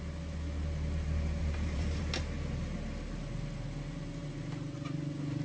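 Steady low electrical hum with one sharp click about two and a half seconds in, as the repaired thermostat controller circuit is switched on.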